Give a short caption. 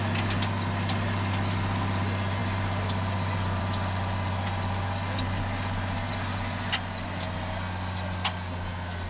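Tractor engine running steadily, heard from inside the cab while it tows a round-bale feeder.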